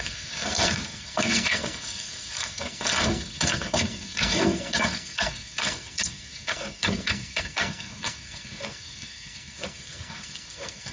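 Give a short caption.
Spatula stirring and turning whole yabbies (freshwater crayfish) in a wok, many irregular scrapes and clicks against the pan over a faint frying sizzle.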